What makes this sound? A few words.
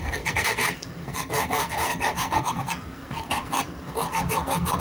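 pastel pencil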